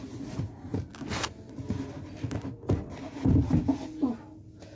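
Knocks, taps and scraping from handling a large flat-pack furniture panel during assembly, with the loudest cluster of knocks about three and a half seconds in.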